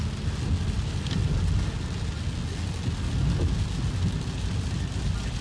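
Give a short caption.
Heavy rain hissing on pavement.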